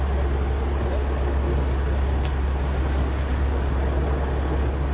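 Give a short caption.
Steady low rumble of a van engine idling close by, with street traffic noise and faint voices around it.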